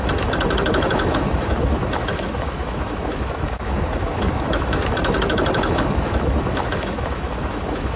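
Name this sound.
sway bar link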